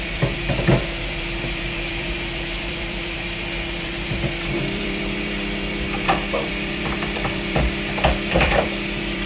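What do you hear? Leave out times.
Dishes being washed by hand: scattered clinks and clatters of dishware over a steady hiss and low hum.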